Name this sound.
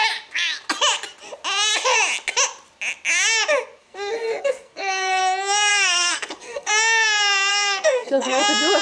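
baby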